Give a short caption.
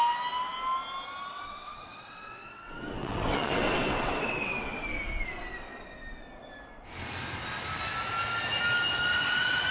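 Jaguar Gen3 Formula E car's electric motor and gearbox whining, the pitch climbing steadily as it accelerates away.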